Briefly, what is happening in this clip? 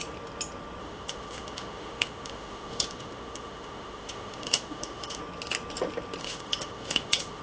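Small metal clicks and ticks of split-ring pliers prying open a steel split ring and working it onto a treble hook's eye.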